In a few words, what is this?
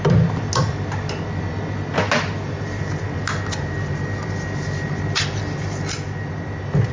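kitchen handling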